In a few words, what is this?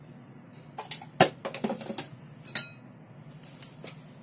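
spoon and bowl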